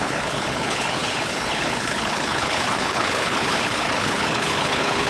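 A steady engine-like roar with a low hum underneath, without breaks or distinct impacts.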